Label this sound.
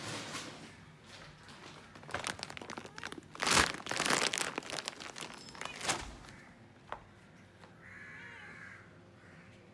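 plastic bag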